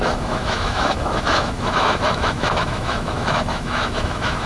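A rag and gloved hand rubbing around a freshly tightened oil-pan drain plug: an irregular run of short rubbing and scraping sounds.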